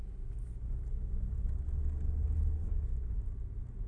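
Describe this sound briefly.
2014 Nissan Versa's 1.6-litre four-cylinder engine and road noise heard from inside the cabin as the car pulls away from a stop and gathers speed, a steady low rumble.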